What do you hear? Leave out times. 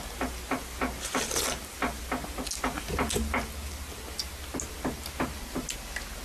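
Close-miked eating of beef and radish soup: spoon and chopsticks clicking against the bowl, with slurping and chewing in irregular sharp clicks, over a steady low hum.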